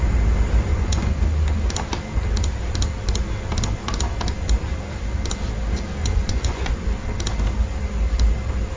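Computer mouse buttons clicking: irregular single clicks and quick pairs, over a faint low steady hum.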